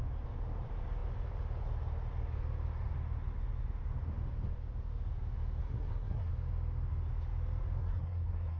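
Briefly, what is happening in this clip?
Dirt-delivery truck's engine running steadily.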